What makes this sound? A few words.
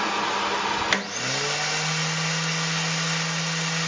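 table saw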